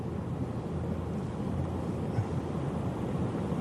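Steady low rumbling background noise, with no speech, picked up by the lecturer's headset microphone in the hall.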